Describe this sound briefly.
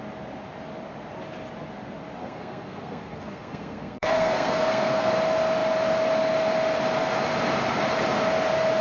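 Loud, steady noise of processing machinery inside a factory hall, with a constant high hum over it. The machinery includes a rotating drum carrying wet pulp.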